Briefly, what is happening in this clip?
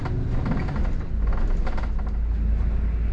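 Cabin noise aboard a double-decker bus on the move: a steady low rumble, with the drivetrain's note rising and falling in pitch several times as the bus speeds up and slows.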